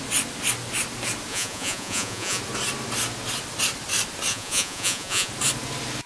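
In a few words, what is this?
marker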